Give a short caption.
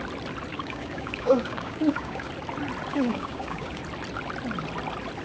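Shallow rocky creek trickling and gurgling, a steady flowing-water sound.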